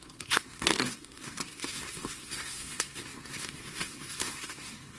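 Plastic shrink-wrap being torn open and peeled off a Blu-ray case, crinkling and crackling, loudest about a second in and trailing off near the end.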